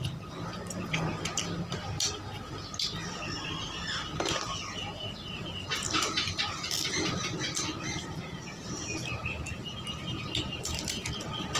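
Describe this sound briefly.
Close eating sounds of fish eaten by hand.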